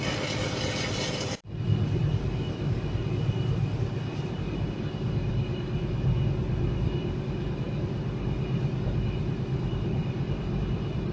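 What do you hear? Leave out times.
Steady engine drone of the boat the recording is made from.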